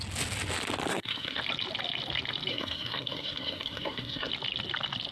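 Breaded chicken rolls shallow-frying in hot oil in a wok, sizzling steadily with many small crackles and pops. The sound changes about half a second in, from a rougher, louder stretch with a low hum to an even, lighter sizzle.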